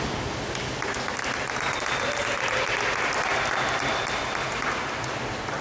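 Two synchronized divers entering the pool with a splash at the start, followed by spectators clapping: scattered individual claps for about four seconds, dying away near the end.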